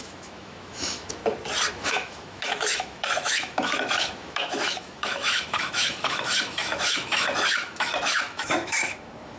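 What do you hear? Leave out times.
Wooden sheath block being shaped with a hand rasp, scraped in repeated back-and-forth strokes. A quick run of short strokes comes first.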